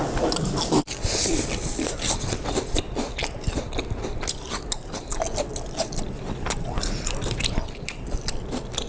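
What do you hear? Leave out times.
Close-miked biting, crunching and chewing of flaky, crisp-crusted round pastries: a steady run of sharp crackling snaps.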